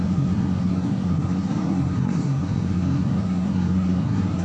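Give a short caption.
Heavy construction machinery engine running steadily at constant speed.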